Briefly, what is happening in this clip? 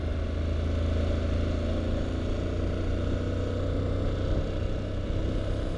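Honda NC750X's parallel-twin engine running steadily at cruising speed, with wind and road noise from riding.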